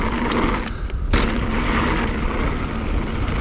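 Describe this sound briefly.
Wind rumbling over a helmet chin-mounted camera's microphone on a fast mountain-bike downhill run, mixed with the bike's tyre and rattle noise over rough trail. The noise is steady and loud, with a few brief dips and scattered knocks.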